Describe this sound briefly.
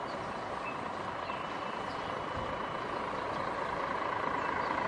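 Steady hum of distant traffic and engines across an outdoor city.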